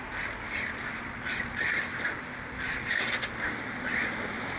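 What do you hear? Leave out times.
Traxxas E-Revo electric RC truck with a Castle brushless motor running on asphalt: motor whine and tyre noise swelling and fading as it speeds up and slows, with many short sharp clicks and knocks scattered through it.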